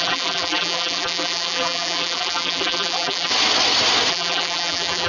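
Steady street-stall background noise: an even hiss with a faint machine-like running sound and no distinct events.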